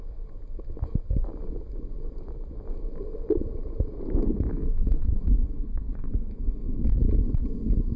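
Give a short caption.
Muffled low rumbling of water moving around a camera held underwater, with scattered knocks and clicks throughout.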